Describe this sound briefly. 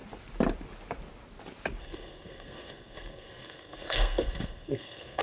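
Axe and hatchet blows splitting firewood on wooden chopping blocks.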